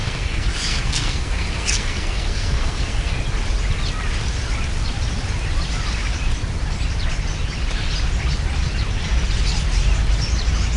a bunch of starlings arrived at the poplars
(SD702, 2xuNT1)
Berlin, Germany, August 2014